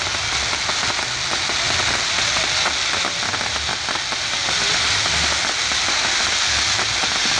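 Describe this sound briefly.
Fireworks display crackling densely and without a break, like heavy rain, with low thuds underneath now and then.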